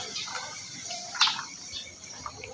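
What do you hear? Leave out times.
Boiled snail shells being handled and eaten by hand on a plate.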